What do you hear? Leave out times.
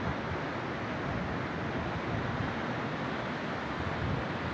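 Muddy floodwater rushing through a swollen stream in spate: a steady, loud, even rush of turbulent water with no let-up.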